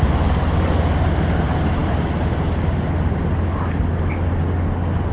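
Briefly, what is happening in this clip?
Speedboat engine running with a steady low drone under the hiss of water as the boat pulls away and turns at speed.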